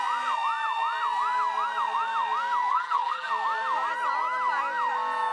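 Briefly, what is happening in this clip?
Several fire truck sirens sounding together: slow rising and falling wails overlap a fast yelp through much of the first two thirds.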